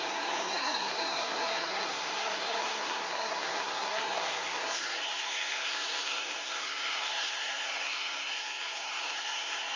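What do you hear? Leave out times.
Benchtop thickness planer running and planing a board down to thickness, a steady loud motor whine whose pitch and level change several times as the cut loads and unloads it.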